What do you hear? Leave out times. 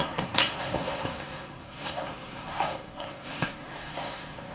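Halves of a Kinesis Freestyle 2 plastic split keyboard handled and set down on a wooden floor.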